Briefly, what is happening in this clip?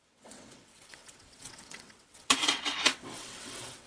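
Metal chain and zinc-alloy charms of a braided bracelet clinking and jingling as it is handled and set down, along with a clear plastic bag crinkling.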